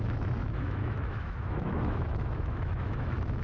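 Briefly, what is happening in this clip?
Strong wind buffeting the microphone: a loud, steady rumble with no clear pitch.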